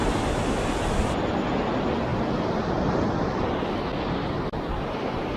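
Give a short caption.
Rough sea surging and breaking against the rocks at the foot of the cliff.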